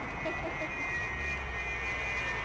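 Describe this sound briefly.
Avro Vulcan bomber's four Olympus turbojets running at high power as it climbs overhead.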